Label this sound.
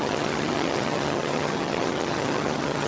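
waterfall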